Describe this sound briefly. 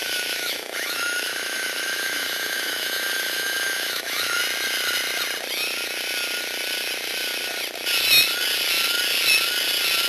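A small electric motor in a Tamiya 4-speed crank gearbox whirs as it drives the plastic Lego gears and crank-linked legs of a walking robot. It stops and restarts several times.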